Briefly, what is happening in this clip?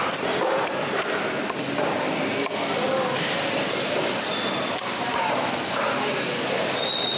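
Indistinct voices talking in the background, with a few sharp knocks of a cleaver chopping through mahi mahi steaks onto a chopping block.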